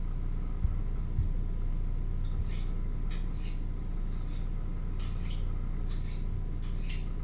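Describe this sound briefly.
Kitchen handling noises.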